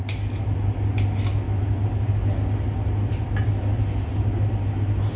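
A few soft scrapes and taps of a metal spoon pushing minced chicken out of a plastic bowl into another bowl, over a steady low hum.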